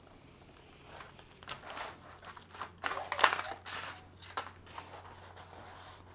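Crinkling and rustling of a diamond painting canvas and its glossy plastic cover film as hands flatten and smooth it, in irregular crackles that are loudest about halfway through.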